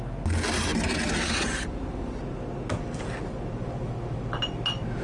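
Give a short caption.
Handling a large plastic ice cream tub.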